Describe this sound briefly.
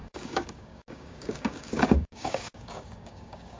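Hands rustling and crinkling packaging: tissue paper, plastic sleeves and shredded paper filler.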